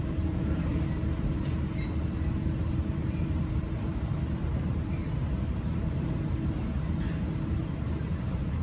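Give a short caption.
Inside a JR Central 313 series electric train running at speed.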